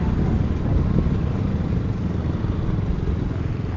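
Motorcycle engine running under way, a steady low rumble.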